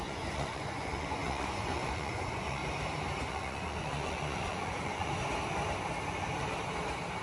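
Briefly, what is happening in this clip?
JR East E235-1000 series electric train pulling out of the station and running past: steady rolling and running noise, with a faint whine that rises gently as it gathers speed.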